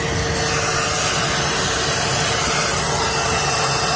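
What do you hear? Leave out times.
Wet-and-dry vacuum running steadily with a constant motor whine, its hose held to the open pipework at a 3-port valve to suck water out of a drained central-heating circuit.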